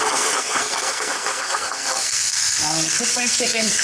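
Pieces of raw chicken breast sizzling in hot olive oil and garlic in a stainless-steel skillet: a steady frying hiss as the meat starts to brown.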